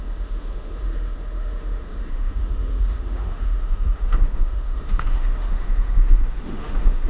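Wind rumbling on an action camera's microphone out on the sea, with water sloshing around a stand-up paddleboard. A few sharper splashes come about halfway through, and it grows louder toward the end.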